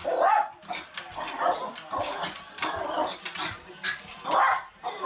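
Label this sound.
dog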